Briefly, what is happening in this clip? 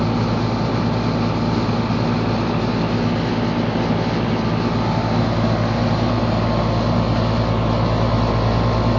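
Air-conditioning condenser units running: the fan's steady rush of air over a constant low electrical hum.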